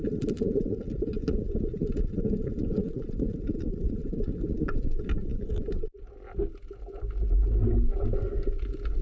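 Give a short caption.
Muffled underwater noise picked up by a submerged camera: a steady low rush with scattered faint clicks.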